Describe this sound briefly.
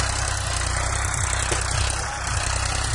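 Massey Ferguson 241 DI tractor's three-cylinder diesel engine running steadily under load as it pulls a disc plough through the soil.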